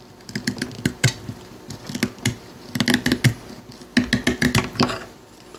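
Gerber Paraframe pocket knife's clip-point blade shaving wood off a pencil to sharpen it: a series of short, sharp scraping cuts coming in small clusters with brief pauses between.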